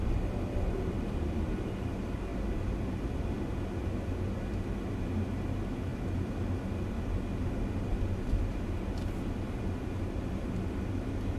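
Steady low rumble of a vehicle's engine and tyres on the road while it drives along, with a faint steady hum running under it.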